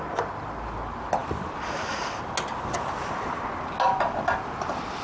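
Refuelling a motorcycle at a petrol pump, filling the tank to the brim: a low hum that grows louder near the end, with a few scattered clicks and knocks from the fuel nozzle.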